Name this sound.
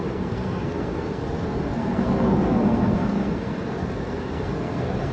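car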